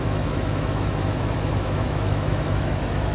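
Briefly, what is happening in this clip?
Exhaust fan running steadily, drawing air through newly installed smoke ducting, with a low hum under a rushing noise.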